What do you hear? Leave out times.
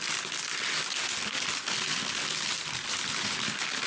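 Brown kraft packing paper being pulled open and crumpled by hand: a continuous, dense crinkling and rustling.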